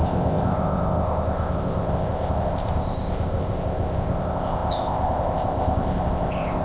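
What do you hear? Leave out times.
Steady high-pitched chorus of insects, a continuous outdoor drone over a faint low background rumble.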